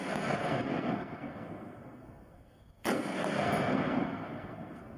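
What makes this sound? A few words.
rifle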